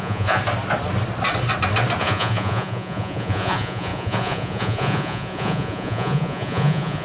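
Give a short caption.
Pro Stock pulling tractor's turbocharged diesel engine running loudly at a lower pitch.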